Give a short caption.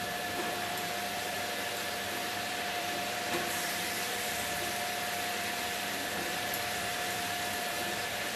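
Spiced gravy bubbling in a metal kadai with a steady hiss.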